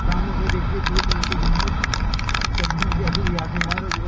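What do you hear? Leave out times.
Motorcycle riding in heavy rain: wind buffeting a bike-mounted microphone, rain striking it, and engine and wet-road tyre noise beneath.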